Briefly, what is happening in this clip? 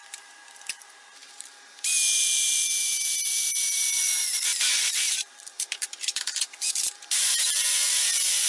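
Electric drill boring through a steel tube held in a bench vise.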